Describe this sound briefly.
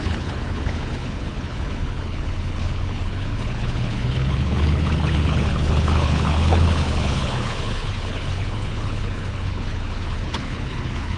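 Off-road vehicle driving slowly along a rutted dirt trail.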